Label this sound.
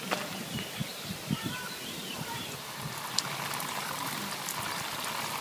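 fountain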